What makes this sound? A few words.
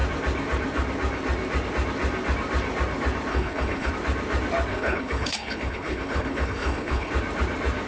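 electric motor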